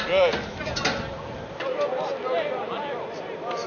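Mostly voices: a man calls "Good", then other men talk and call out in the background. There are a couple of short, sharp knocks in the first second.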